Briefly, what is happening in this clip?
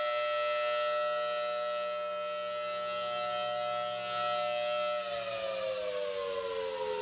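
Federal Signal Thunderbolt 1000T outdoor warning siren sounding a steady two-tone wail, swelling and fading as its rotating horn sweeps around.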